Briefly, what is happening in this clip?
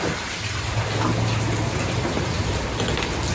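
Steady rain falling, an even hiss, with a few faint light taps from aluminum parts being handled.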